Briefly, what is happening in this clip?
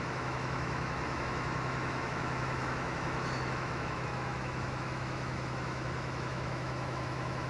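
Boat engine running steadily with a deep hum.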